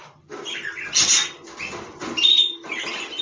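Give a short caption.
Caged canaries chirping and calling, many short high calls overlapping almost without pause.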